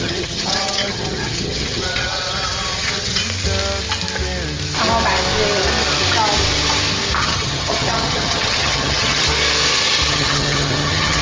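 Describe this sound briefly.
Garlic, scallion and pieces of meat sizzling in hot oil in an enamelled cast iron pot while a spatula stirs them.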